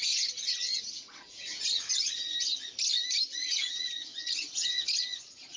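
Parrots calling: a run of short, shrill squawks and chirps, several a second, with a brief lull about one and a half seconds in and another near the end.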